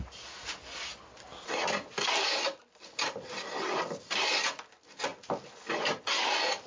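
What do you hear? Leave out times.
Hand plane shaving along the rail of a wooden window frame.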